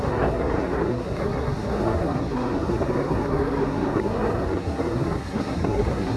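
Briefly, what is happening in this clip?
An 80cc bike's small engine running while under way.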